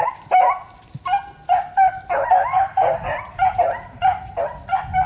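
A pack of beagles baying and yelping in quick succession, several voices overlapping, as they run a cottontail rabbit in hot pursuit.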